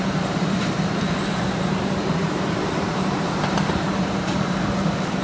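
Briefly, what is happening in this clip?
Automatic sleeve-sealer and shrink-tunnel packing line running with a steady low hum, with a few faint clicks as boxes ride its roller conveyor.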